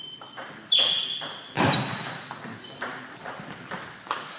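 Table tennis rally: a celluloid-type ball clicking sharply off rubber paddles and the table about every half to one second, each hit ringing briefly and echoing in a sports hall.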